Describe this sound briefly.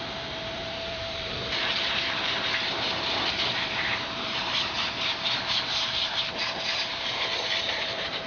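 XPower handheld electric air duster blowing dust out of a computer case: a steady motor whine over a rush of air.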